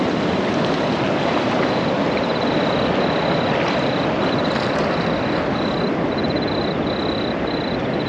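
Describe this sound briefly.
Steady rush of fast-flowing tidal water at a river mouth.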